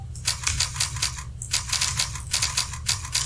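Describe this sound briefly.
Computer keyboard typing: fast, steady keystrokes at about 50 words a minute, with a few short pauses between runs.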